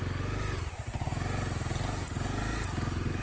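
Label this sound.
motorcycle engine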